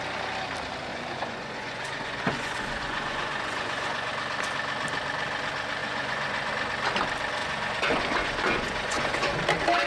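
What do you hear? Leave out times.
Compact tractor engine idling steadily, slowly getting a little louder.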